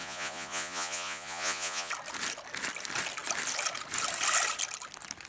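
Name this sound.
pasta pouring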